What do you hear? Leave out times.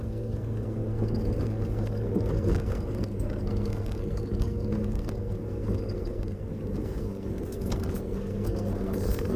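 Jeep Cherokee XJ's 2.1-litre four-cylinder turbodiesel running under load, heard from inside the cabin, its note rising and falling with the throttle. The body and suspension knock and rattle over the rough track.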